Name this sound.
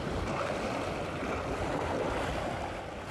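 wind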